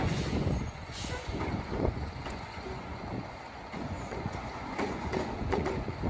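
Mack LEU garbage truck with a McNeilus Contender body working its route: the engine runs with uneven loudness, several knocks, and a short hiss about a second in.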